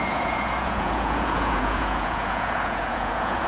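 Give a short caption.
Electric tram car running along the rails as it approaches, its wheel and running noise with a low rumble growing louder as it comes close.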